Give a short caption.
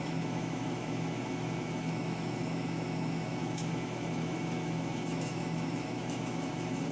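A steady low machine hum with several even tones. A few faint sharp clicks come through it as small scissors cut into the leathery eggshells.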